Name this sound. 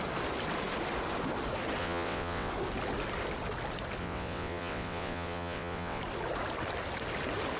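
stream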